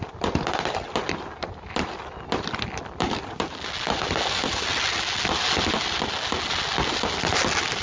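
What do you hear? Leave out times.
Many consumer fireworks going off at once: a steady run of bangs and pops.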